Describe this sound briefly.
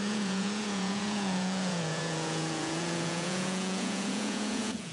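Ford 9600 pulling tractor's turbocharged diesel engine running flat out under load.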